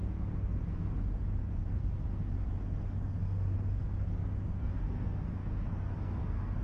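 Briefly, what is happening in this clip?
Riding noise on a Segway Ninebot Max G30LP electric scooter: a low rumble of wheels on pavement, broken by many short knocks and rattles from bumps.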